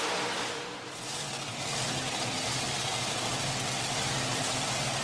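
Unlimited-class pulling tractor's multiple engines at full throttle, shut back less than half a second in at the end of a full pull, winding down and settling into a steady idle.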